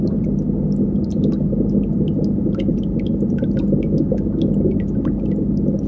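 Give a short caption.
Aquarium tank's steady low hum with a constant tone, sprinkled throughout with many small clicks and crackles.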